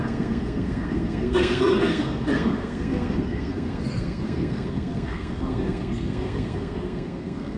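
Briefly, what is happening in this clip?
Steady low rumble of airport ambience, with faint voices now and then.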